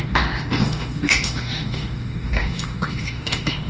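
A single sharp finger snap about a second in, against quiet room sound.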